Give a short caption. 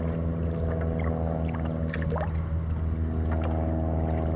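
A steady low engine hum, with scattered light water splashes and drips over it.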